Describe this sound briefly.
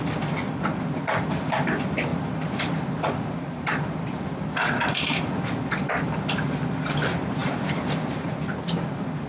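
Classroom room noise while students work quietly: scattered small clicks, taps and brief rustles over a low steady hum.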